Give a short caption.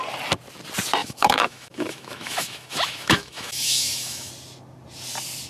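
Clicks and taps from a Cadillac CT6's interior controls as they are pressed and handled: the door's window switches and the centre-console knob.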